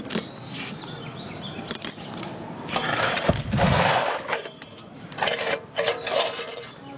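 Scales of a climbing perch being scraped against the iron blade of a boti: irregular rasping scrapes with sharp clicks, the longest stroke a little after three seconds in and another run of scrapes near the end.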